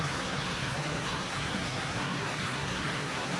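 Hail and gusting storm wind: a steady, loud, dense rush of noise with no separate strikes, and the wind buffeting the microphone.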